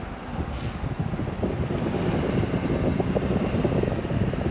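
Truck driving slowly on a wet road: tyre and road noise with wind rumbling on the microphone, getting louder about a second in. Two faint high chirps sound near the start.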